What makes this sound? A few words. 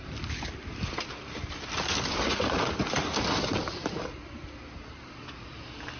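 plastic bags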